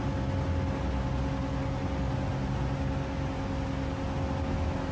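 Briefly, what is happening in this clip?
Steady mechanical hum with a constant pitch over an even hiss, like a running fan or machine in a workshop; no distinct tool clicks stand out.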